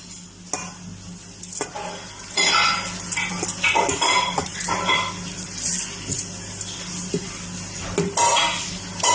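Metal utensil clinking and scraping against a dish in irregular knocks, several of them ringing briefly near the end, over a low steady hum.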